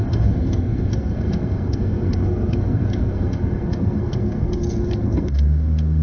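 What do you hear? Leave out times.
Ford Barra turbocharged straight-six and 4-inch exhaust heard from inside the cabin while cruising with the VAREX muffler valve closed: a quiet, steady low hum over road noise, not droney.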